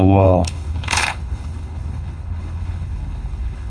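A brief plastic click and rustle about a second in, as a Stabilo highlighter is uncapped and handled over the paper, followed by a low steady hum.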